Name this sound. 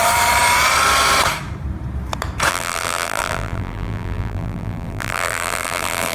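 toy car motor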